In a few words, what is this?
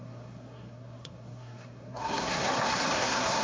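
sewing machine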